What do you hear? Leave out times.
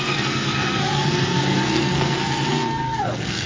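Demolition-derby pickup trucks' engines running under load in a dirt arena, a steady low drone throughout.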